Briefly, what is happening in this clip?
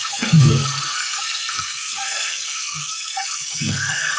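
Water running steadily from a tap into a sink, with a man's short low vocal sounds now and then.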